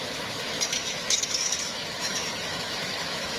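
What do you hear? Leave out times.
Water pouring steadily over a concrete weir, a constant rush.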